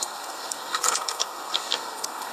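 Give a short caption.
Grey-headed woodpecker pecking at a suet ball in a wire spiral feeder.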